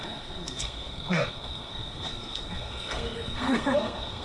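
Crickets trilling steadily, one unbroken high-pitched chirr, with a few brief snatches of low voice.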